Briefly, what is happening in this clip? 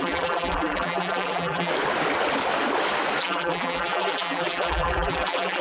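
Small shallow stream running over a gravel riffle, a steady rush of water, with a few sharp clicks and two or three short low thumps.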